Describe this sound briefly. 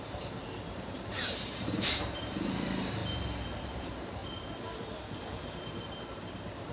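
Hands rubbing the skin of the face and forehead during a head massage.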